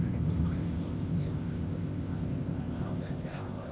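Several motorcycle engines running at idle with a low, steady burbling.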